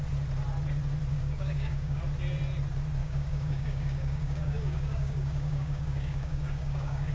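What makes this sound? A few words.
hum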